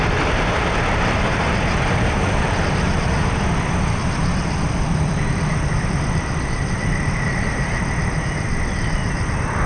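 Boeing 777-300ER airliner landing and rolling out, its jet engine noise a steady rumble that slowly fades. A thin, steady high-pitched tone runs above it.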